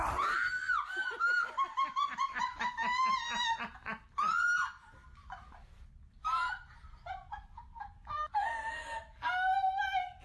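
High-pitched shrieking laughter, opening with a rising squeal and going on in rapid breathless bursts of cackles, with a short pause in the middle before a second fit of squealing laughter.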